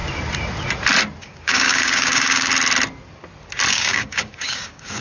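Cordless drill-driver spinning a screw on the bearing bracket of a blower wheel: a short burst about a second in, a steady run of about a second and a half, then a few brief bursts near the four-second mark.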